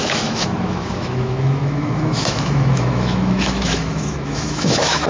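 Paper rustling and page handling as a zine is leafed open and a thin plastic flexi disc is slid out from between its pages, with scattered soft swishes and a quick cluster of paper rustles about five seconds in.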